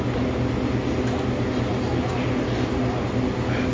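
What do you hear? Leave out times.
Steady machine hum, a low drone of several held tones at an even level, with a few faint clicks over it.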